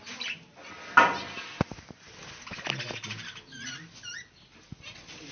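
Budgerigars chirping and chattering in short, quick warbles, with a brief harsh burst about a second in and a sharp click soon after.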